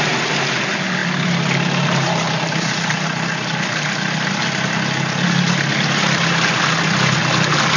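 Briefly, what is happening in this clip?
2006 Yamaha 15 HP two-stroke twin-cylinder outboard running in a test tank, its propeller churning the water.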